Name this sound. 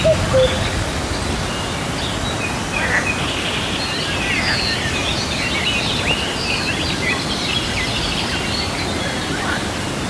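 bird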